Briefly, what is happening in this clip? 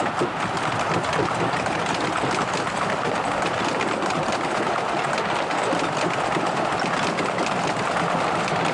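Miniature 7¼-inch gauge steam locomotive and its wagons running past close by.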